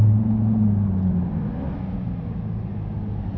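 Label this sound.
car engine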